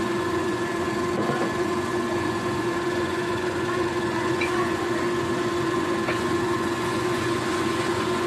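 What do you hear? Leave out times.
A steady mechanical hum with a fixed drone, with a few light knocks of a wooden spatula against the frying pan.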